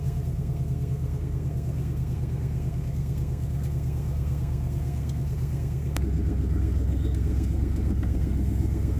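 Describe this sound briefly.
Vehicle engine running while driving slowly along a rough grassy trail, a steady low rumble with an even pulse.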